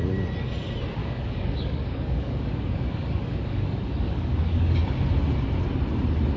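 Outdoor ambience: a steady low rumble that grows a little louder about four and a half seconds in.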